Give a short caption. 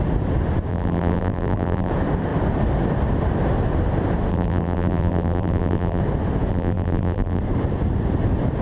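Subaru BRZ tS driving at speed, a loud, steady rush of wind and road noise with the engine underneath.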